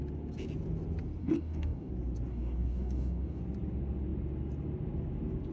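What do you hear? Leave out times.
Steady low rumble of a car heard from inside its cabin.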